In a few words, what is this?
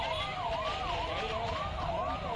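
siren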